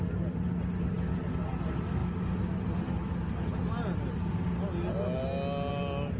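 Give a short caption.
Car engines idling with a steady low rumble, with people talking and calling out over it.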